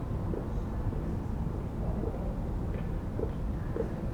Berlin: Vermessungspunkt Friedelstraße / Maybachufer - Klangvermessung Kreuzkölln ::: 19.04.2011 ::: 01:37